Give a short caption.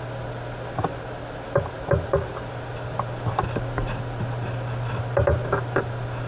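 Irregular light clicks and knocks of handling inside a wooden record player cabinet, as a screw dropped into the amplifier is sought out. They come over a steady low hum.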